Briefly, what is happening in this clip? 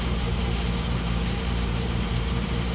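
Steady mechanical hum made of several constant tones over a low rumble, unchanging throughout.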